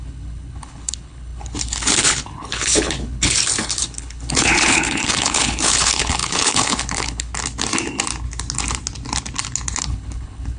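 Small clear plastic zip bags holding miniature figures being handled and crinkled between the fingers: an irregular crackling that is busiest in the middle.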